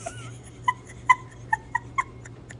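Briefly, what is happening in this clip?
Doberman whimpering in short high squeaks, about ten spread through.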